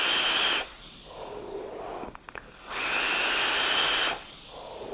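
Two drags on a vape with a rebuildable dripping atomiser: a steady hiss of air drawn through the atomiser, ending about a second in and coming again from about three seconds in for over a second, with a softer exhale between.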